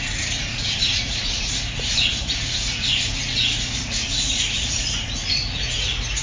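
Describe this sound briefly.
Many small caged birds chirping together in a dense, continuous chatter.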